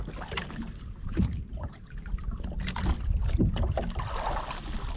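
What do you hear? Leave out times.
Water sloshing against the hull of a small outrigger boat at sea, with wind rumbling on the microphone. A few sharp knocks and clicks break through.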